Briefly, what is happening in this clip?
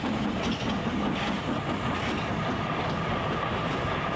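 GWR King class 4-6-0 No. 6023 'King Edward II' steam locomotive passing.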